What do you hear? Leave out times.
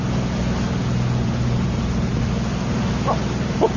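Twin Yamaha 225 outboard motors running steadily at speed, a low even drone under a rush of wind and churning water.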